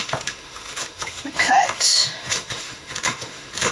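Scissors cutting through a plastic baseball-card sleeve sheet: a run of sharp, irregular snips and clicks as the blades close.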